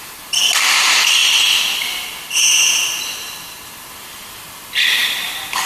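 Four sharp strikes of badminton rackets hitting a shuttlecock during a rally, each with a high, ringing ping that echoes in the hall. The loudest comes about half a second in, and the last two are close together near the end.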